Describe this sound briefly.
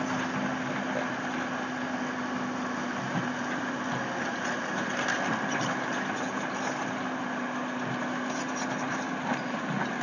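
Volvo tracked excavator's diesel engine running steadily with a constant hum.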